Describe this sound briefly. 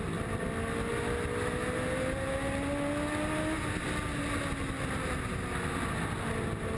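Open-wheel race car's engine heard from onboard at race pace.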